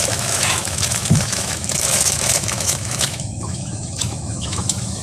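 Plastic snack bag crinkling as a hand rummages in it, with a soft thump about a second in.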